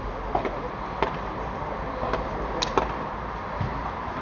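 Padel rally: a padel ball being struck by solid paddle rackets and bouncing on the court, heard as several sharp pops at uneven intervals, with a close pair about three seconds in, over a steady low background noise.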